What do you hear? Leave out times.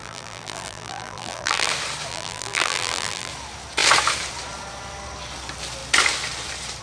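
A long wooden pole whacking the branches of a walnut tree to knock the nuts down.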